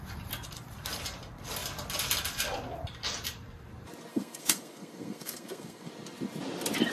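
Scattered light metal clicks and handling noises as a hex key works the bolt of a one-bolt seatpost saddle clamp to loosen it. Near the end a dog whines briefly.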